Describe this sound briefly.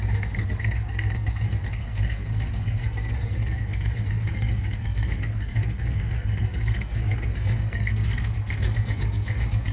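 A 1955 Chevrolet's engine idling steadily, a constant low hum.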